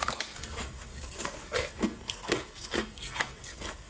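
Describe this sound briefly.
Hard ice being bitten off a block and chewed, a dense, continuous run of sharp cracks and crunches in the mouth.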